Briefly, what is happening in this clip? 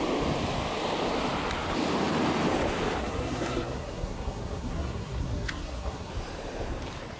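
Ocean surf breaking and washing up the beach, with wind buffeting the microphone.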